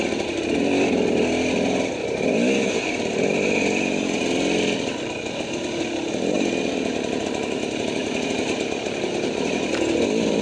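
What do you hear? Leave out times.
Dirt bike engine being ridden under constantly changing throttle, its revs rising and falling in repeated surges.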